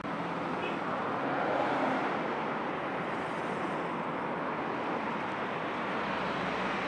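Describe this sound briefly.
Street traffic noise, a steady rush of passing cars.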